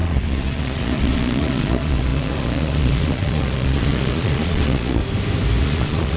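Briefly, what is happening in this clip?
Mercury outboard motor running steadily as a small open boat cruises on the river, with a steady rush of wind and water over it.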